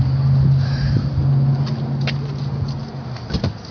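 A vehicle engine hums steadily at a low pitch, then cuts out about three seconds in. A few sharp clicks follow, and a louder knock comes near the end.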